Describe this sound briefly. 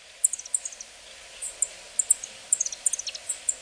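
Yellow-throated bunting calling: short, high, sharp notes repeated irregularly, some in quick falling runs of three or four.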